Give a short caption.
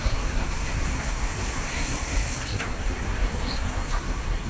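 Steady outdoor rushing noise with a low rumble.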